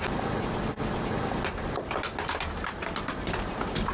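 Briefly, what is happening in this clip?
A car tyre rolling slowly over plastic toy soldiers, which crack and snap in many quick sharp clicks.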